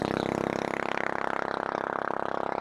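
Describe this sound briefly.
DeWalt angle grinder's disc cutting into a Predator 212 engine block.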